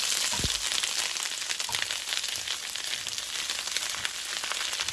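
Ginger-garlic paste frying in hot butter and oil with whole spices and cumin seeds, a steady dense sizzle full of small crackling pops as it is stirred with a silicone spatula. A low thump about half a second in.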